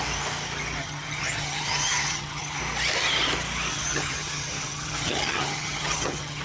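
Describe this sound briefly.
Radio-controlled off-road race cars running on a dirt track: their motors whine up and down in pitch as they speed up and slow down. Several sharp knocks sound over them.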